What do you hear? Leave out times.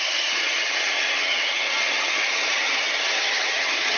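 Electric shearing handpiece running steadily as it cuts through alpaca fleece.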